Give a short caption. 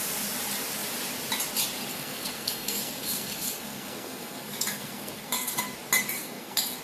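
Sauce mixture poured into a hot pan of stir-fried vegetables and chicken sizzles.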